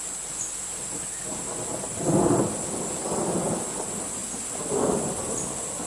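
A steady, high-pitched chorus of crickets, with three short, louder low sounds breaking in about two, three and four and a half seconds in.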